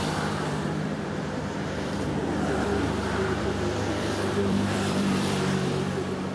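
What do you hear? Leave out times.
A motor running steadily nearby, a low even drone with several overtones, shifting slightly in pitch a couple of times.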